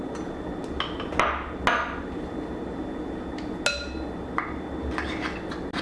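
A measuring cup and spoon knocking and scraping against a mixing bowl as pumpkin puree is scooped and scraped in: a run of separate sharp taps, one about three and a half seconds in with a short ring. A steady low hum sits underneath.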